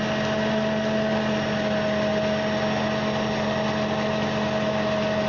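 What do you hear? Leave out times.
Diesel engine of a truck-mounted crane running steadily as the crane lifts a heavy load, with a steady high whine over the engine hum.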